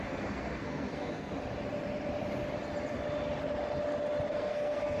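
Diesel locomotive of the Czechoslovak T 478.1 family (the 'Hummel') running, its engine giving the humming whine the nickname comes from: a steady tone over a low rumble that grows louder from about two seconds in.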